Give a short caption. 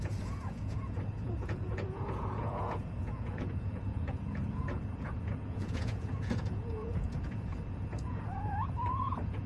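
Backyard hens giving a few soft clucks and short calls.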